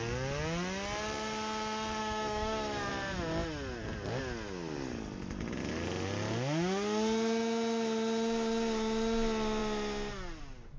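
Two-stroke Stihl chainsaw cutting into a wooden board in two passes. It revs up to full throttle and holds for a few seconds, drops back about three and a half seconds in, revs up and cuts again, then winds down and falls away near the end.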